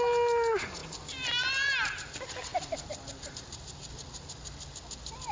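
A person's long, high-pitched squeal held for about a second, then a shorter squeal that slides down in pitch. Under it a spike-mounted impact lawn sprinkler ticks steadily, about five ticks a second.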